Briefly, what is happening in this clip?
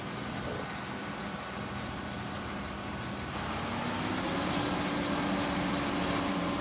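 John Deere 9600 combine's six-cylinder turbo diesel running at a low idle.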